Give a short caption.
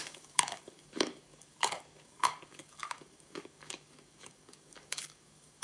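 Close-up biting and chewing of a chunk of Turkistan white clay spread with mascarpone.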